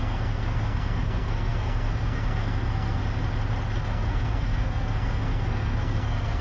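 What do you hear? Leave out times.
Heavy diesel semi tractor engine running steadily at idle.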